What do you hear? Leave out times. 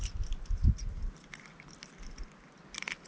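Scattered clicks, crackles and rustles of close handling, with a few low thumps: an angler handling a freshly caught small perch.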